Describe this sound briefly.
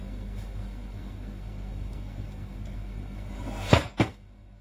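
Metal parts and hand tools clinking and knocking while a barber chair's hydraulic lift cylinder is being reassembled.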